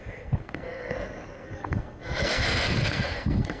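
A person's heavy breath out, starting about two seconds in and lasting just over a second, with faint footsteps on a dry stony track before it.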